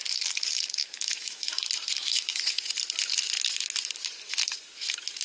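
Thin plastic blind-bag wrapper crinkling and tearing as fingers pick it open, a dense run of irregular crackles with a short lull near the end.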